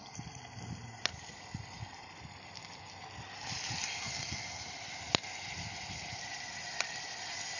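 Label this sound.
frying onions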